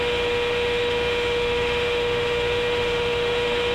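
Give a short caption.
Blade 400 electric RC helicopter's brushless motor and rotor running at a steady speed: a loud, steady high whine that holds one pitch.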